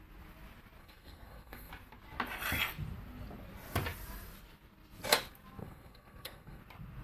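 A BenQ W1070+ projector's plastic casing being handled and turned over on a desk: a scraping slide about two seconds in, then sharp knocks about three and a half and five seconds in, the second one the loudest.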